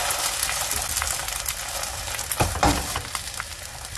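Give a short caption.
Eggs frying in a nonstick pan: a steady sizzle, with a spatula scraping and tapping the pan now and then.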